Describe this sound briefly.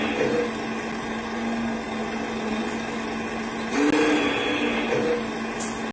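1/14-scale radio-controlled recovery truck model working its boom winch, giving a steady mechanical hum.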